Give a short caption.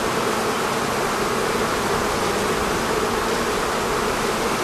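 Honeybees buzzing steadily around an open hive as its frames are lifted out: the continuous hum of the colony.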